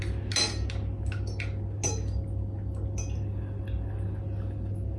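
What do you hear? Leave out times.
Spoon and fork clinking and scraping against a ceramic bowl while eating, in scattered sharp clinks.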